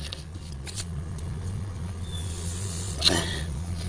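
A steady low hum like an idling engine, with a short faint hiss of air about two seconds in as a manual pencil tire pressure gauge is pressed onto the tire's valve stem.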